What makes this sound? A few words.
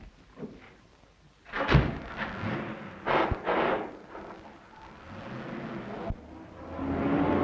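car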